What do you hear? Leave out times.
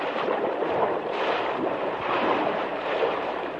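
Hippopotamuses in water: several short, low grunts among sloshing, gurgling water.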